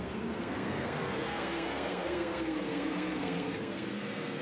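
Several dirt-track race cars running laps on the oval, their engines loud and continuous, the pitch rising and falling as they work through the turns.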